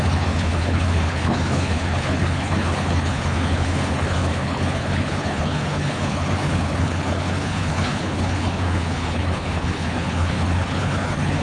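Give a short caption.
Liebherr 984 mining excavator's diesel engine running steadily under working load as the machine digs, swings and dumps soil into a dump truck: a deep, even engine drone.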